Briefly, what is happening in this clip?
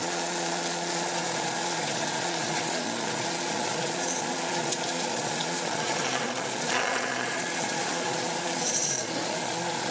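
RP330 resurfacing machine running, its rotating cutting head hand-fed across the deck of a Ford Transit / Citroen Relay 2.2 TDCi cylinder block with coolant water pouring onto the cut. It makes a steady motor hum with a few steady tones under a continuous hiss of cutting and water. The cutter catches the face only at some points, a sign that the block is warped.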